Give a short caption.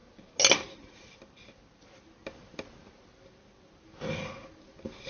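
Pencil and plastic set square on paper: a brief rustle as the square is shifted, a few light ticks.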